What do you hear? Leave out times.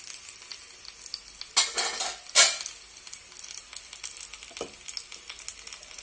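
Medu vada deep-frying in hot oil in a kadai, a steady crackling sizzle of bubbling oil. The oil is still frothing hard around it, the sign that the urad dal vada is not yet cooked through.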